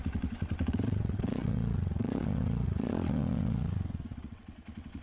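Honda CRF150L's single-cylinder four-stroke engine running through a freshly fitted Norifumi Noctus T3 aftermarket exhaust. It is revved up several times in quick succession, then drops back to idle near the end.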